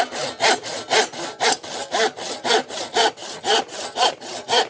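Parkside 3-in-1 hand saw with a coarse wood-cutting blade sawing through a thin wood laminate board: even back-and-forth strokes, about two a second. The blade is going through pretty easy.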